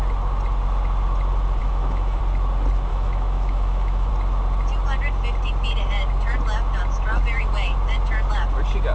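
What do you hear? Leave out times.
The Detroit DD15 diesel of a 2016 Freightliner Cascadia idling steadily, heard from inside the cab. Indistinct voices come and go over it.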